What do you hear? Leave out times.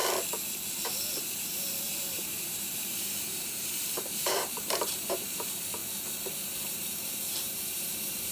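Tiny electric gear motors of a micro-scale RC Liebherr 974 excavator model whining faintly under a steady hiss.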